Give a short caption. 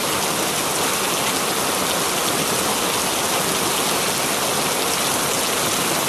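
Rain falling on shallow floodwater and wet ground, a steady even hiss with no break.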